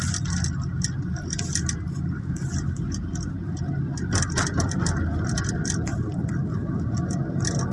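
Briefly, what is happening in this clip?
Steady low rumble of engine and road noise heard from inside a moving car's cabin, with scattered light clicks.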